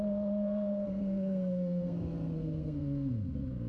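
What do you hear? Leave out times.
Kawasaki Ninja sportbike's inline-four engine under way, its revs climbing and falling with the throttle. Several sharp drops and quick climbs in pitch.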